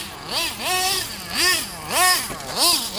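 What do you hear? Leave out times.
Several radio-controlled cars' motors revving up and down in rapid, overlapping rises and falls as they race around a track, with a steady drone underneath.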